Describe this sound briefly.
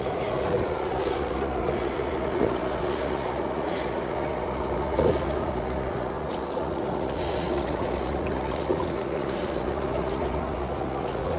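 A sailing catamaran's two engines running steadily at minimum revs in forward gear, holding the boat against the quay. A few light knocks sound over the hum.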